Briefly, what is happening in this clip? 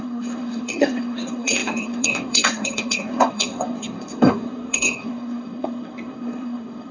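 Kitchen clatter: dishes, glass and cutlery clinking and knocking in scattered bursts over a steady low hum.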